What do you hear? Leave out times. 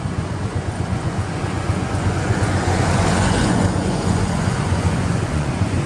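Passing road traffic: a continuous rumble that swells and fades several times as vehicles go by.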